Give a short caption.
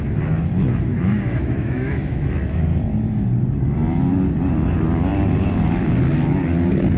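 Motocross bike engines running hard on a dirt track, their pitch rising and falling with throttle and gear changes.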